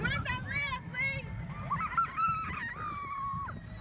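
Roller-coaster riders screaming: a run of short high shrieks, then one long held scream a couple of seconds in that drops off near the end. Under it, a steady low rumble of wind on the microphone and the moving coaster car.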